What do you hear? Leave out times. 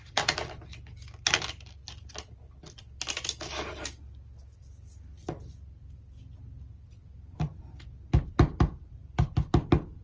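Knocks, clicks and rustling of craft supplies handled on a cutting mat.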